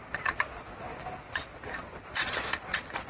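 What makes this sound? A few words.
glass bottle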